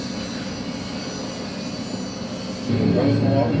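Television soundtrack playing in the room: a steady engine-like drone, with a voice coming in about three seconds in and the sound growing louder.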